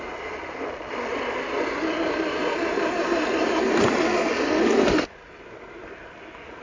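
Electric motor and gearbox of a radio-controlled scale truck whining as it crawls through mud, growing louder as it comes closer, with two sharp knocks. The sound cuts off suddenly about five seconds in, leaving a quieter background.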